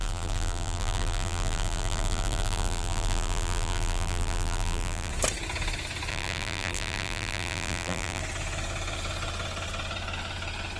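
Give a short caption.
Sonalika DI-35 RX tractor's diesel engine running while the tractor, with a loaded trailer, works to climb out of deep sand.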